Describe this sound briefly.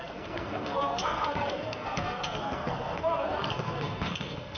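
Basketball being dribbled and bounced on a hardwood court, with players' and spectators' voices echoing in a large sports hall. The sound drops out briefly several times at edits.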